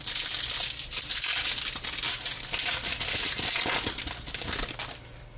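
Foil hockey card pack being torn open and crinkled by hand, a dense crackling rustle that stops about five seconds in.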